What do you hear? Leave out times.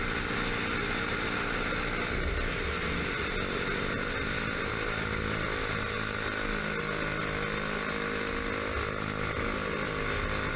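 Motorcycle engine running at a steady road cruise, heard from the bike carrying the camera, under a constant rush of wind.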